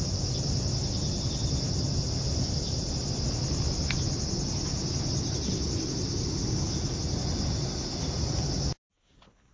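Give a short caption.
A steady, high-pitched chorus of insects.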